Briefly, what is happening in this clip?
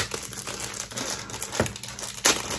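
Clear plastic bag crinkling and rustling as a small remote control is unwrapped from it, with a few sharp ticks and taps of handling.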